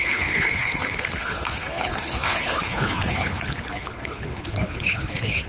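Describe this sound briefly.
Shouting voices at a rugby match.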